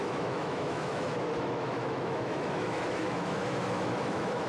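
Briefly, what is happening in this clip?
Several dirt late model race cars' V8 engines running together on a dirt oval, a steady loud din whose pitch slowly rises and falls.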